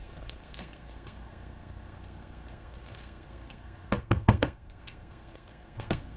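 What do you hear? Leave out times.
Rigid plastic card toploaders being handled and stacked on a table.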